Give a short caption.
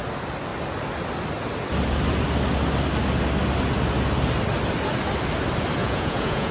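Muddy floodwater rushing through the streets as a fast torrent: a loud, steady rushing noise.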